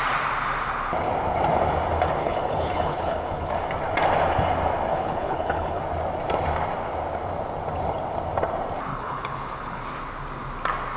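Ice hockey play close to the goal: skates scraping across the ice, with a few separate sharp clacks of sticks and puck. The loudest clack comes about four seconds in.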